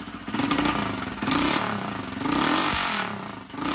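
Honda CG 160 single-cylinder motorcycle engine blipped up from idle three times through a Toruna exhaust whose muffler has been opened up with a length of iron tube pushed inside, leaving it sounding very loud.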